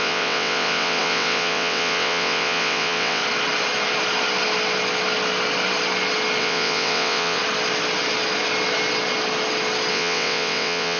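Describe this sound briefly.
Jet engines of Air Force One, a VC-25A (Boeing 747-200B) with General Electric CF6 turbofans, idling after landing: a steady high whine over a broad rushing hiss.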